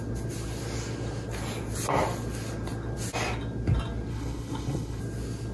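Hands kneading and pressing dough on a floured countertop: soft rubbing and scraping, with a sharp knock about two seconds in and a lighter one about two seconds later. A steady low hum sits underneath.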